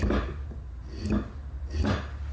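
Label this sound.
band saw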